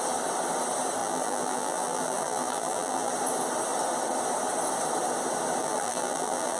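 Steady, even background noise, strongest in the low-to-middle range, with a couple of faint clicks.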